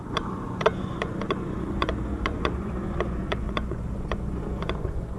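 Motor scooter engine idling low and steady, with sharp irregular ticks about two or three times a second.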